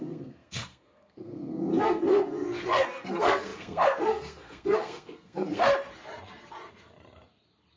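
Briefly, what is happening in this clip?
Labrador retriever growling and barking in three bouts, each low growl building into a run of sharp barks.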